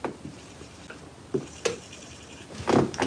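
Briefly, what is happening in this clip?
A few faint, separate knocks and taps in a quiet room.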